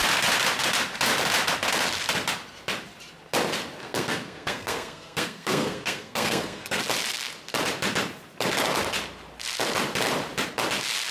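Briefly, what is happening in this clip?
Yanshui beehive fireworks: a rack of bottle rockets and firecrackers going off in a dense barrage. It starts as a steady crackle.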